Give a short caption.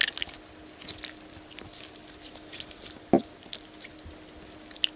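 Sticky, not fully thickened slime being stretched and kneaded by hand: irregular small wet clicks and crackles.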